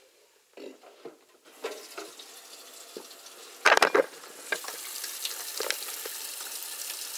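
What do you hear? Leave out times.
Tap water running into a kitchen sink and down the drain through a freshly re-puttied basket strainer, a leak test of the repair. A few knocks come first.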